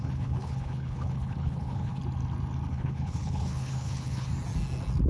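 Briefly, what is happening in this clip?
Boat's outboard motor running steadily at trolling speed over the wash of choppy water.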